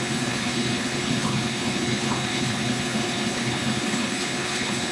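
Vacuum cleaner running steadily with a constant whine, its hose nozzle at the stove opening sucking up the soot dust stirred by brushing out the flue pipe.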